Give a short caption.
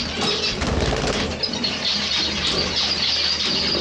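Exhibition budgies flapping their wings in a wire cage as a hand tries to catch one, in irregular bursts of fluttering.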